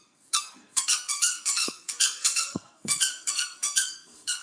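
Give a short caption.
A dog's squeaky toy squeaked over and over while a dachshund puppy chews it: a few scattered high squeaks.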